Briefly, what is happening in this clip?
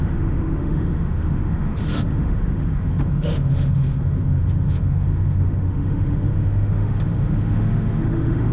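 Mitsubishi Lancer 1.6 (4G18 four-cylinder) car being driven: a steady low rumble of engine and road, with the engine note rising and falling several times as the revs change. A few short sharp clicks or knocks come through now and then.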